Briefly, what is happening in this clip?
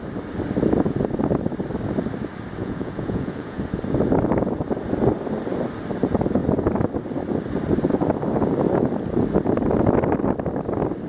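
Wind buffeting the microphone: a loud, steady rushing noise that swells and dips in gusts.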